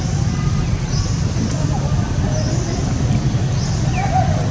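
Forest ambience: a steady low rumble, with a short high chirp repeating about every second and a half.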